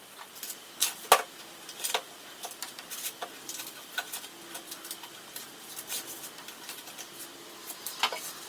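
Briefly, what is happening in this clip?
Adhesive tape being pulled off the roll in short rips and pressed onto a canvas's wooden stretcher frame.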